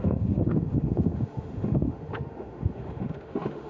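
Wind buffeting the microphone over choppy sea water, an uneven low rumble that swells and dips in gusts.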